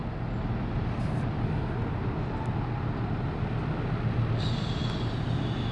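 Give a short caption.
Steady street traffic noise.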